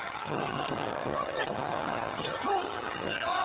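Spectators shouting and calling out at a live professional wrestling match in a small arena. Two sharp slaps or claps come about one and nearly one and a half seconds in, and a longer held shout rises near the end.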